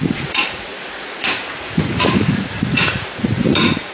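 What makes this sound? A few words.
hammer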